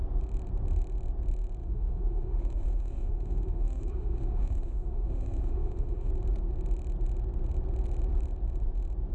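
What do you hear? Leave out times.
Road and engine noise inside a moving car's cabin: a steady low rumble, with a faint steady hum through most of it.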